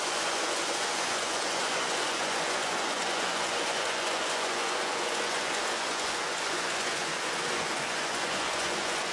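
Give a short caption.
O gauge three-rail model passenger train rolling along the track: wheels on rail give an even, steady rushing noise.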